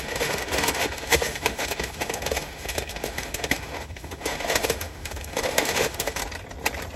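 Paper fast-food bag rustling and crinkling in irregular bursts as a hand rummages inside it.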